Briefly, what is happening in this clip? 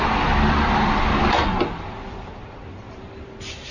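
Electric stand fan running at its highest speed setting, a steady rush of air with motor hum, test-run after a repair.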